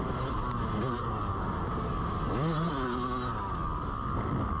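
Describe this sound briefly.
Dirt bike engine heard from on the bike, revving up and down over and over as the throttle is opened and closed through the track's corners and jumps.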